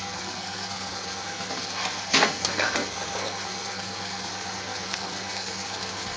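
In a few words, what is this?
pots and pans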